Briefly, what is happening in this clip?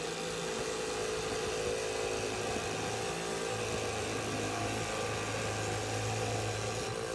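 Vintage Jig Saw Jr. electric toy scroll saw running steadily as its blade cuts through a wooden paint stirrer. The blade works slowly through a thicker, denser stretch of the wood.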